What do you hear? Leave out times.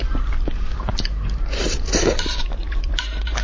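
Close-miked chewing of raw salmon sashimi: wet smacks and many short, sharp mouth clicks, coming in louder clusters of bites.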